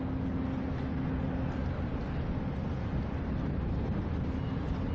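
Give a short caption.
Steady low engine drone over a continuous outdoor rush of noise.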